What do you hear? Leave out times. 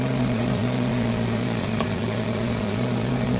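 Aquarium pump humming steadily with a low electrical drone.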